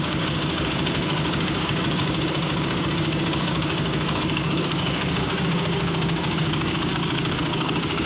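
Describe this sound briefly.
Yamaha WR450F's single-cylinder four-stroke engine idling steadily.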